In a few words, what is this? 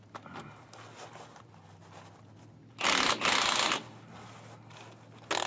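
impact wrench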